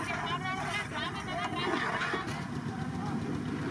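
Prawns frying in a large pan of oil over a wood fire, a steady noise throughout, with people talking over it in the first couple of seconds.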